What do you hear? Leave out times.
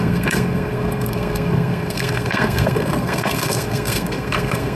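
Cards and paper photo sheets being handled: scattered light taps, clicks and slides, with a few brief crinkles of plastic packaging, over a faint steady hum.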